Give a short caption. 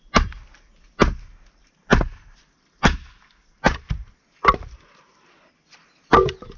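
Firewood being chopped by hand.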